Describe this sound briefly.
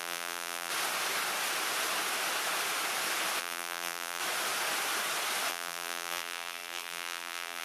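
Heavy rain falling steadily, an even hiss with no lulls.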